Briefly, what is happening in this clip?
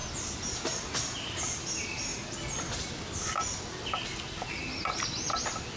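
Small birds chirping in quick high notes.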